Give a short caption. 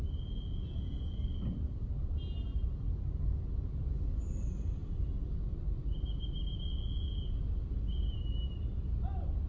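Steady low rumble of a car driving in slow traffic.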